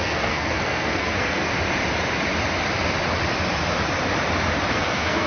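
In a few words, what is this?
stream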